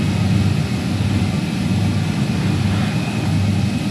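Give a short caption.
Steady low hum of running factory machinery, throbbing slightly.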